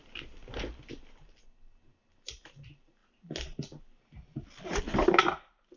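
Gift-wrapping paper rustling and crinkling as it is folded around a cardboard box, with scattered taps and a louder stretch of crinkling about four and a half seconds in.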